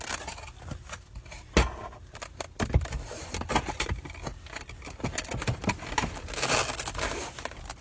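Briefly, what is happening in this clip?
Lightweight cellular PVC cabinet panels being handled and pressed back into place on Velcro strips: scattered scrapes, light knocks and short rustling hisses.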